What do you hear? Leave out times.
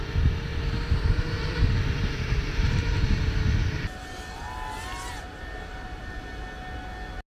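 Small FPV racing quadcopter's electric motors whining, the pitch wavering with throttle over a heavy low rumble.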